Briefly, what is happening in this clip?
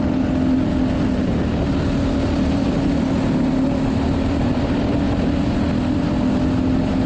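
Racing kart's small engine running hard, heard on board the kart.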